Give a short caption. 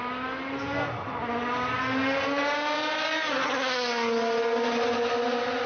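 Ferrari 550 GT1 race car's V12 at full throttle in three long accelerating runs, the pitch climbing through the gears and dropping at each upshift. A couple of sharp cracks fall between the runs.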